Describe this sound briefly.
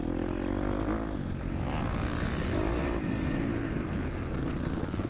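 The 2023 KTM 250 SX-F's four-stroke single-cylinder engine running hard under a riding load. Its pitch rises and falls as the throttle is opened and chopped.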